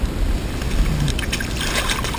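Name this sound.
fish splashing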